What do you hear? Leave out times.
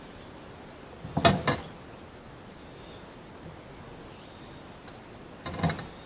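Steady high-pitched drone of insects.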